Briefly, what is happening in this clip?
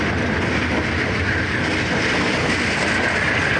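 Empty freight train's open wagons rolling past close by, wheels clacking over the rail joints.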